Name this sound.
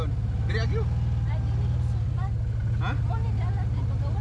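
UTV engine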